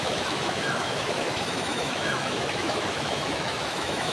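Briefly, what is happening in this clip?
Shallow river stream flowing steadily over rocks, a continuous, even rush of moving water.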